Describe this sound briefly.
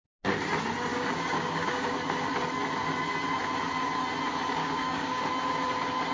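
Electric blender motor running steadily under load as it grinds garlic cloves and ginger into paste.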